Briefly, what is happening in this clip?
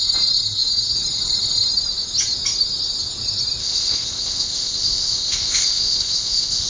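Steady, high-pitched chorus of insects trilling without a break, with a few faint sharp clicks scattered through it.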